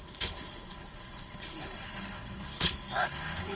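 Two sharp chops of a butcher's cleaver through pork onto a wooden tree-stump chopping block, about two and a half seconds apart.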